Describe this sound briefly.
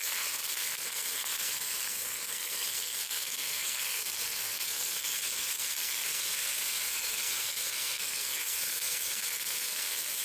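A block of beef searing in hot oil in a frying pan, sizzling steadily and loudly.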